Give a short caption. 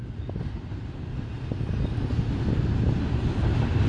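Double-stack container train's freight cars rolling past on the rails.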